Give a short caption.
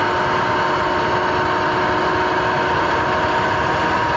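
Sur-Ron X electric dirt bike's motor and drivetrain whining while riding, several steady tones that drift gently up and down in pitch with speed, over a continuous rush of wind and tyre noise.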